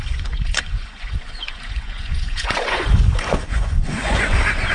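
Small waves lapping against a canoe hull, with wind rumbling on the microphone and one sharp click under a second in. Near the end a fast, even chatter begins.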